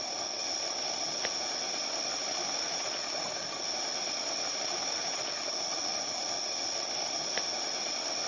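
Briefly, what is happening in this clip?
Rainforest insect chorus: a steady, high-pitched drone of several layered tones, with three faint short clicks.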